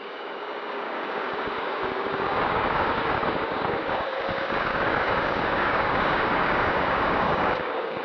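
Quadcopter's brushless motors and propellers whining, heard from the onboard camera, while a rushing wind noise with rumbling buffets builds over the mic during a fast spiral descent. The rush grows loud about half a second in and eases back near the end.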